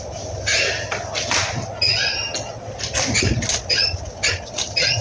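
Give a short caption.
Small birds chirping in repeated short bursts over wet rubbing of a dog's soaked fur.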